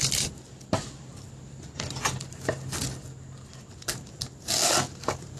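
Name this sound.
knife chopping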